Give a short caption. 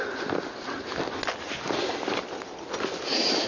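Crunching and rustling of movement over snow.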